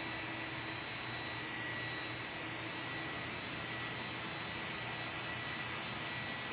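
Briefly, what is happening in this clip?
Roomba robot vacuum cleaning carpet: a steady, faint whir with a high, even whine.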